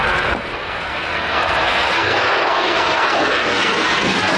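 Jet noise from a Harrier II's Rolls-Royce Pegasus vectored-thrust turbofan at high power, as the jet hovers and then flies low. The sound breaks off sharply a little under half a second in, then builds again and holds loud.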